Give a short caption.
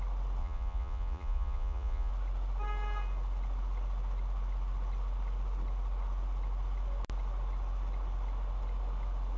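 Steady low drone of a Detroit DD15 diesel engine running in a Freightliner Cascadia, heard from inside the cab.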